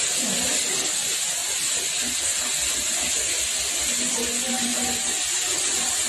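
Water running steadily from a tap into a bucket, a constant hiss.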